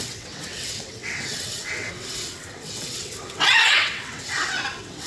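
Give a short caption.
A few short animal calls.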